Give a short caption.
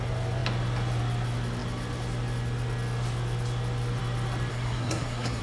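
A steady low hum with a few light clicks.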